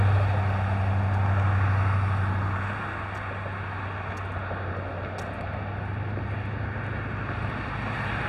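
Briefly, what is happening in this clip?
Road traffic on a highway bridge.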